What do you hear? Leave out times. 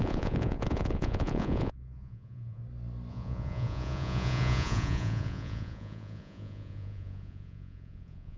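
Heavy wind buffeting and crackle on the microphone of a moving motorcycle, with engine noise buried underneath.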